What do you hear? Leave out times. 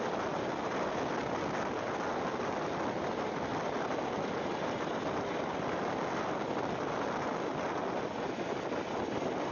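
EN57 electric multiple unit running at speed, heard from on board.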